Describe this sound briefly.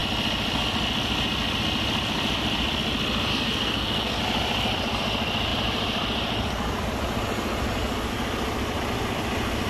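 Semi truck's diesel engine idling steadily during a soapy-water leak test of the cracked compressor-to-dryer air line.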